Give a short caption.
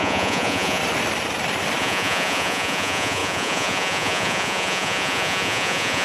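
Homemade machine-driven circular saw ripping a coconut-wood plank into boards, the blade and its drive running steadily under load.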